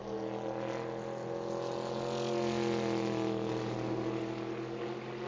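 Sauber Mercedes C11's 5.0-litre twin-turbo V8 passing at speed on a wet track, its note rising as it approaches, loudest about two and a half seconds in, then dropping in pitch as it goes away, with a hiss of tyre spray over the pass.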